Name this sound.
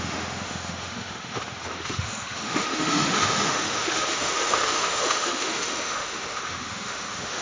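waves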